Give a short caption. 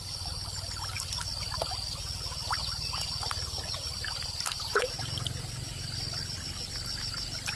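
Water trickling and splashing.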